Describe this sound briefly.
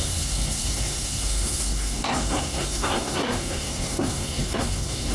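Hamburger patties sizzling on a cast-iron Grizzler plate in a gas-fired Ooni Koda 16 pizza oven, a steady hiss.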